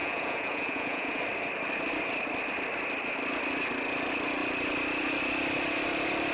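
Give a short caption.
Quad bike (ATV) engine running close to the microphone while riding a gravel track, its pitch rising and falling as the throttle opens and eases off. A steady high-pitched whine sits over the engine.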